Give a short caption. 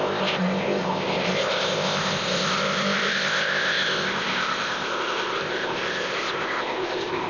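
Several four-cylinder Super Stock dirt-track race cars running laps together, their engines revving up and easing off over and over as they pass and go through the turns, several pitches overlapping at once.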